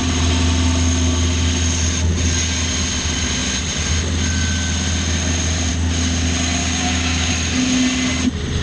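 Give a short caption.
Grizzly G0513 17-inch bandsaw running and ripping through a wet mesquite log: a loud, steady hum and high whine of the blade in the cut.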